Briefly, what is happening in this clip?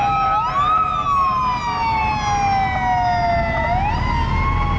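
Fire department sirens on responding vehicles.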